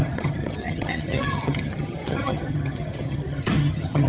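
Volleyball being played: a few light knocks in the first two seconds, then one hard, sharp smack of the ball near the end as players attack at the net, over low crowd chatter.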